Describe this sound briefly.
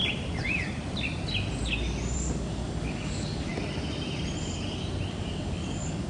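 Birds singing, with many short quick chirps that rise and fall in pitch, over a steady low rumble.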